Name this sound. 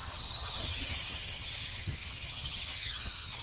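spray paint can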